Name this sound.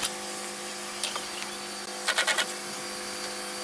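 circular saw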